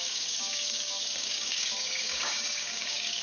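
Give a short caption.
Salmon fillets searing in hot olive oil in a frying pan, sizzling steadily.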